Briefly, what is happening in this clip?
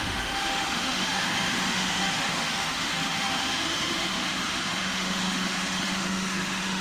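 Robot vacuum cleaner running: a steady whirring hiss over a low hum.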